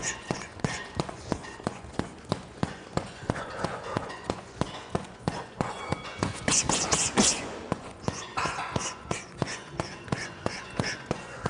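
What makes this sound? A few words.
punching bag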